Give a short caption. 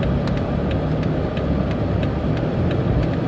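Car cabin noise while driving.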